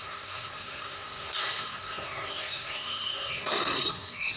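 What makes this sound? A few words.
frying pan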